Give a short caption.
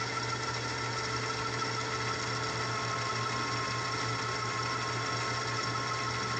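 VCR rewinding a VHS tape: the steady whir of its reel motor and tape transport, with a thin high whine held throughout.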